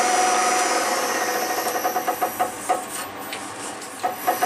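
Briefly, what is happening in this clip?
Wood lathe running with a steady hum while a turning tool cuts the spinning ash blank, a continuous rough scraping hiss of shavings coming off. The cutting breaks off briefly a few times when the tool is lifted.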